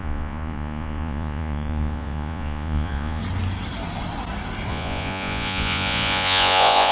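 Electric RC trucks, a Losi and a Traxxas E-Revo, drag racing: a faint motor whine starts about halfway and swells into a loud rush of motors and tyres near the end, over a steady low hum.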